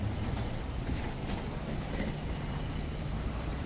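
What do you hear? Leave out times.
Electric trolleybus pulling past close by in city street traffic.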